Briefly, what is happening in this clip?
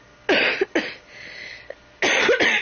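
A sleeping man making loud, rough noises with his breath and throat in two bursts.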